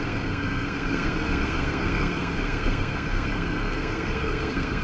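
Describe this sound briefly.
2013 Can-Am 1000 XT ATV's V-twin engine running steadily under way, with its tyres on a loose gravel trail.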